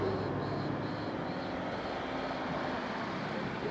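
Steady drone of a propeller airplane flying past, with a faint high chirping that pulses about two to three times a second in the first half and a knock just after the start.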